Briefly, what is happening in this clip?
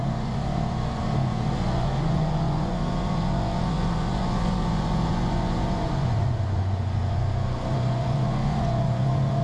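Polaris RZR 900S side-by-side's twin-cylinder engine heard from inside the cab on the move, its pitch rising and falling again and again as the throttle is opened and eased.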